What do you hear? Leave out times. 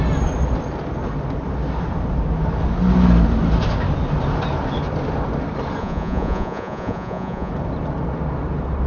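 Road and engine noise inside a moving car's cabin.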